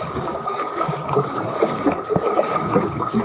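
Water lapping and trickling against the hull of a small wooden boat, an irregular splashy wash.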